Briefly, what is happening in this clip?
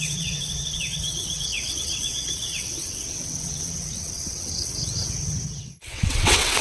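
Steady chorus of insects, high-pitched buzzing and pulsing trills with a few short falling chirps.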